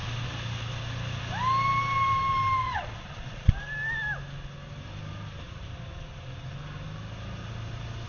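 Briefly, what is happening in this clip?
Side-by-side UTV engine running steadily at low speed through mud.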